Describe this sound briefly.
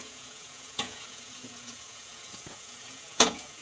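Taro-leaf pakoras sizzling as they deep-fry in mustard oil, with a steady faint hiss. A metal spatula clicks and knocks against the pot as the fritters are stirred and turned.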